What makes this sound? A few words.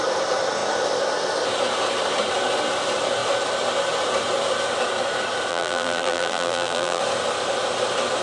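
band saw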